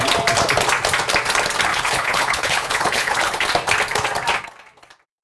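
A small audience applauding: many hands clapping quickly and densely, fading out about four and a half seconds in.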